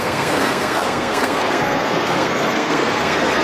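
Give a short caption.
Rushing water of a salmon stream: a steady, even rush of flowing water.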